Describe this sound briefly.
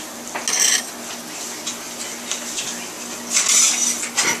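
Metal kitchenware clinking and scraping in several short, irregular clusters.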